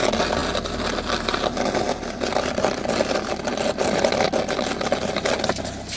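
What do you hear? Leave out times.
Leather Buffalo boots scraping and rubbing against a car trunk's carpeted floor.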